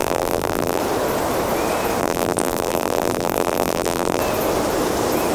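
Pine forest ambience: a faint, steady hush with soft, short bird chirps repeating every half second to a second and faint high ticking over it.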